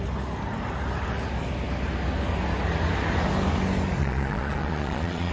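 Highway traffic: truck engines and tyre noise rising to a peak about three and a half seconds in, then easing, cut off suddenly just before the end.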